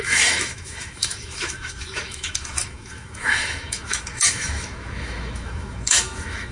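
Pliers clicking and scraping on metal as a stuck rubber rear-shock bush is worked off its mounting pin, with two sharp clicks about four and six seconds in.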